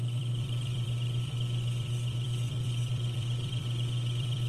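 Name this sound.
lathe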